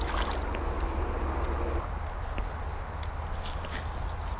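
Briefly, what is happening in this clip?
Steady high-pitched insect drone.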